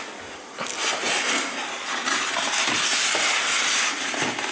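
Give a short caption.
Handling noise as a battery pack is fitted to the strap of FPV goggles on a foam mannequin head: rustling of the strap with scattered light clicks and knocks.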